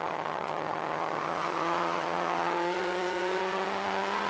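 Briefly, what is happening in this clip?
Peugeot 106 GTi's 1.6-litre 16-valve four-cylinder on Jenvey individual throttle bodies, driven hard on track and heard from inside the cabin.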